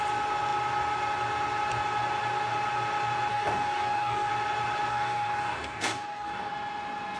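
Metal lathe running, turning a metal workpiece for a cam bearing installation guide under coolant, with a steady whine of several constant tones over a noisy hiss. About five and a half seconds in there is a sharp click, and the sound drops to a quieter steady hum.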